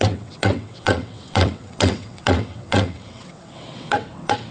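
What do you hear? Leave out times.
Rubber mallet pounding a square timber post's tenon down into a chainsaw-cut mortise in a round log, to snug up the joint.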